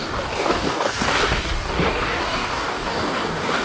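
Small waves washing up and back over a sandy beach, with wind on the microphone.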